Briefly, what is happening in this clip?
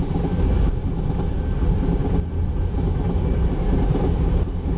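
Empty railroad tank cars of a freight train rolling past, a steady low rumble of steel wheels on rail.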